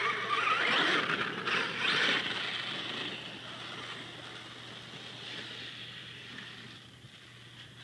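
HPI Savage Flux RC monster truck's brushless electric motor whining as it accelerates over grass, with two rising whines in the first couple of seconds, then fading steadily as the truck drives away.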